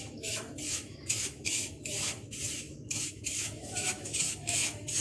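A hand mixing dry powdered milk, flour and baking powder in a plastic bowl: repeated rubbing, scraping strokes of fingers through the powder against the bowl, about three a second.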